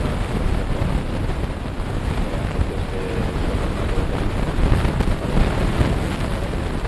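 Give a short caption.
Loud, steady rushing noise like heavy static fills the whole stretch, with no distinct events, and covers any speech under it.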